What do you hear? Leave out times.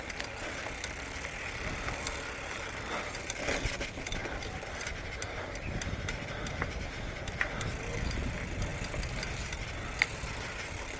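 A 2019 Marin Bobcat Trail 5 hardtail mountain bike ridden down a dirt singletrack: a low rumble of tyres on the trail that swells and fades.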